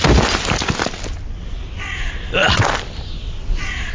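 Several sharp cracks and clicks in the first second, then a brief wordless vocal sound a little past halfway.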